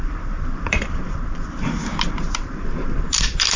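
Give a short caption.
Sharp clicks and clacks of a stainless Kimber 1911 pistol, its magazine and a foam-lined plastic pistol case being handled. There are a few scattered light clicks.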